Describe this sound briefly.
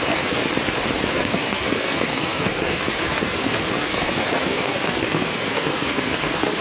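Steady rain falling into standing water on flooded pavement and onto the leaves of a shrub, a dense, even hiss.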